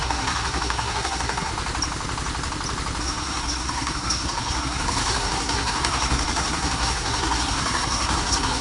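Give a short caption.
Engine-driven rice threshing machine running steadily with a constant low mechanical drone.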